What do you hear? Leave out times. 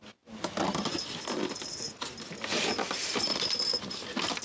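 Plastic plaque of a Christmas Big Mouth Billy Bass being handled and turned over: rubbing and scraping against the hands, with several sharp knocks and clicks.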